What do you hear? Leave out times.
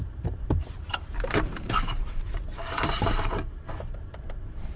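Scattered hard-plastic clicks and knocks from a pickup's dash faceplate and heater-control panel being handled.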